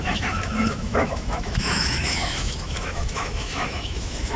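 A large dog panting with its mouth open, a run of quick, faint breaths.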